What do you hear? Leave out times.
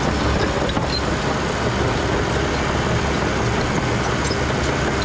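CAT D3 Next Gen crawler dozer's diesel engine running steadily under load as it pushes dirt.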